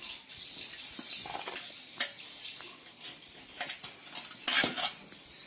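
A thin tool prying and scraping at the fuel pump cover on a motorcycle fuel tank: scattered small clicks and scratches, with one sharp clack about four and a half seconds in, as the cover is worked loose.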